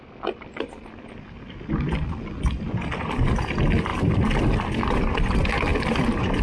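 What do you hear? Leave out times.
Bicycle rolling down a gravel trail: tyres crunching over loose stones, with scattered clicks and knocks.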